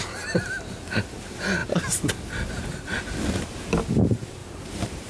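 Satin comforter and bedding rustling as two people shift and tussle in bed, with scattered soft clicks and taps. A faint wavering high tone runs through the first half, and a short loud low sound comes about four seconds in.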